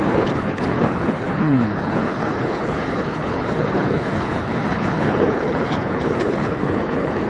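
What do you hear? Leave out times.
Kawasaki KLX125 motorcycle's single-cylinder engine running on the move, mixed with steady wind noise on the microphone.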